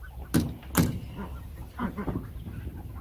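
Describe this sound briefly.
Poultry calling in short clucks and quacks.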